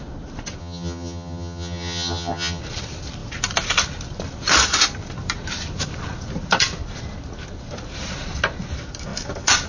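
Scattered clicks and knocks of hands working inside an electric mini bike's battery compartment, handling wiring and a plastic connector against the plastic housing and metal frame. The sharpest knocks come about four and a half seconds in and near the end.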